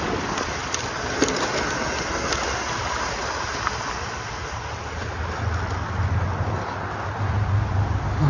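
Small electric dirt bike being ridden over a rough, overgrown trail: a steady rumbling rustle of tyres and brush, with a low hum that grows stronger from about five and a half seconds in.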